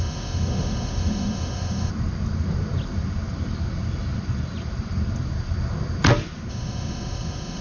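A compound bow being shot: one sharp, loud snap of the released string about six seconds in, with a brief ring after it, over a low steady rumble.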